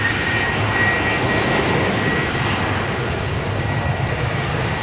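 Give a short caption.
Boeing 737-800's CFM56 jet engines running up for departure.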